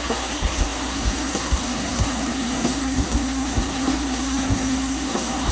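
Portable band sawmill cutting a log, its 15 hp Lifan LF190F single-cylinder petrol engine running steadily under load as the blade runs through the wood. Short low thumps come at uneven intervals, about two a second.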